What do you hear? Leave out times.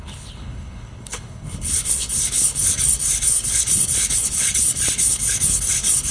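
Steel spatula (putty-knife) blade rubbed back and forth on sandpaper to sharpen and polish its edge.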